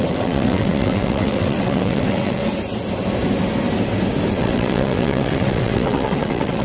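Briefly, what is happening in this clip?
Double-stack container freight train passing at speed: a steady, loud rumble of steel wheels running over the rails as the cars roll by.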